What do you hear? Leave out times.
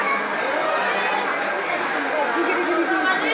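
Crowd chatter.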